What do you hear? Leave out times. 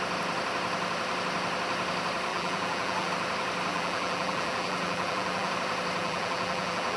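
An engine idling steadily, with a constant hum that does not change.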